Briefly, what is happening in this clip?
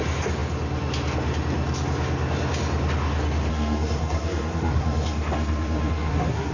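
Freight train cars rolling past at close range: a steady low rumble with repeated clicks of the wheels over the rail joints.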